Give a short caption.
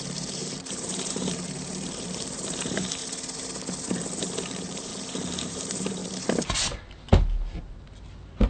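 Hand wet-sanding of a cast epoxy-resin block with waterproof sandpaper.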